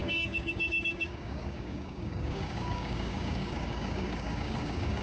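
A rapid run of about eight short, high beeps in the first second or so, like a vehicle's warning hooter sounded in pulses. It gives way to a steady din of vehicle engine and street noise.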